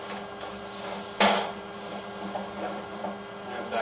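A single sharp knock about one and a half seconds in, over a steady low hum.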